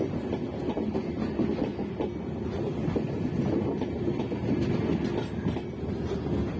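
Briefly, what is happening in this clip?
Passenger coaches of a long Indian Railways train passing close at speed.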